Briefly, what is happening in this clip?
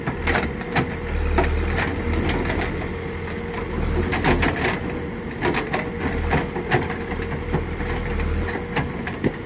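JCB backhoe loader's diesel engine running steadily as the backhoe bucket digs muck out of a drain, with many sharp clanks and knocks from the bucket and arm.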